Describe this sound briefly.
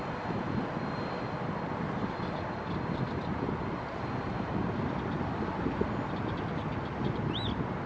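Fireboat's engines droning as it runs past at speed.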